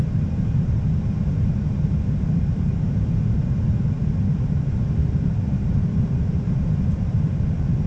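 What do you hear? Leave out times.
Airbus A320 flight-deck noise: a steady low rumble that holds at one level throughout.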